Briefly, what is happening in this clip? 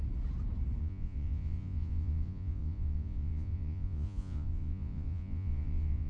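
Shinkansen bullet train running at speed, heard from inside the passenger cabin as a steady, loud low rumble, with two brief ticks.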